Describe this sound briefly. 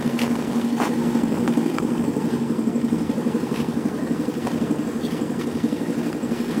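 An engine running steadily with a fast, even chugging, the kind of engine that drives a clay brick-making machine.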